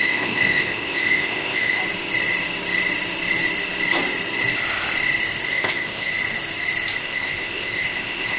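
An insect chirping steadily in the background, a short high chirp repeating about two and a half times a second. One faint tick sounds about six seconds in.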